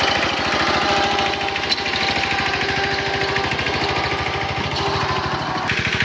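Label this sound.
tractor engine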